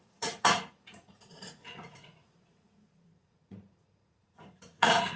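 Kitchen items knocking and clattering as they are moved and set down on top of a refrigerator: two sharp knocks about half a second in, lighter taps after, and a louder clatter near the end.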